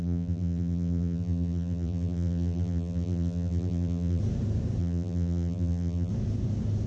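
Keeway K-Light 202 motorcycle engine running on a chassis dynamometer, a loud, steady drone.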